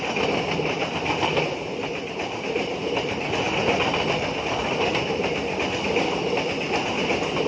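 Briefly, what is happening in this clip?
Diesel-hauled passenger train passing close by: a steady loud rush of locomotive and wheel-on-rail noise with irregular clicks from the wheels.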